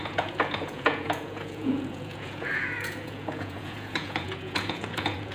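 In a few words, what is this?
spatula stirring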